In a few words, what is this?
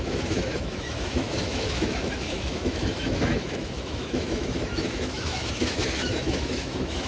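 freight train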